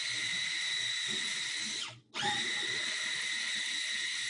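Small electric food processor pulsed in short runs, blending a thick lentil mixture. Its motor gives a steady whine that cuts off about two seconds in, starts again a moment later and stops again near the end.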